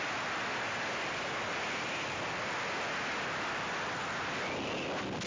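Loud, steady wind noise over the camera microphone during a tandem skydive freefall. Near the end it thins and breaks up as the parachute opens.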